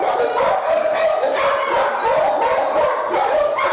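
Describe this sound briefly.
Many shelter dogs barking at once in a kennel, a loud, continuous din with no pauses.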